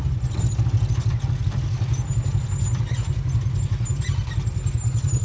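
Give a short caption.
Polaris RZR 1000 side-by-side buggy engines running as the buggies drive the dirt trail.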